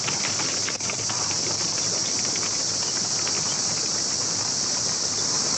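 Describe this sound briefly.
Steady high-pitched drone of an insect chorus on an old film soundtrack.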